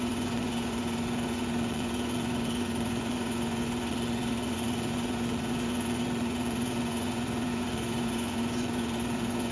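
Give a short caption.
16mm film projector running steadily, a constant mechanical drone with a low hum and hiss.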